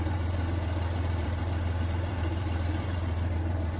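Tank engine idling with a steady low drone.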